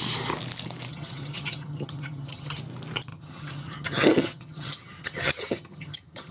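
Close-up eating sounds: chewing a fried mozzarella croquette and slurping up stretched strands of melted cheese, with scattered small clicks and taps, the loudest about 4 s in. A steady low hum runs underneath.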